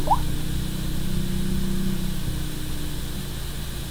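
Steady low background hum, with one brief faint rising chirp about a third of a second in.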